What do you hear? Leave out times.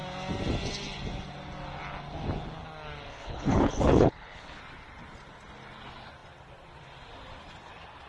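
Rally car engine revving hard as it passes.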